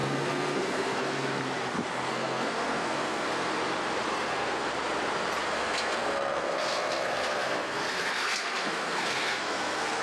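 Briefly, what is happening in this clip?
Car horn honking.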